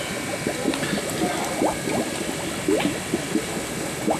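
Aeration tubes bubbling in a shallow fish tank: a steady run of small gurgling bubbles at the water surface.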